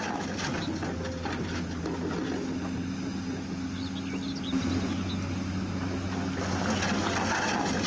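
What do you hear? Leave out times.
Steady low engine drone that shifts pitch in steps a few times.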